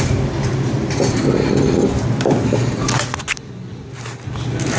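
Metal exhaust pipe and clamp parts clinking and knocking as they are handled, a few sharp clinks in the first half, over a steady low hum.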